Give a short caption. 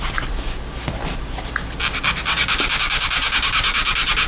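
Rapid, even scratching of a fine steel pick against a small rusty three-jaw lathe chuck.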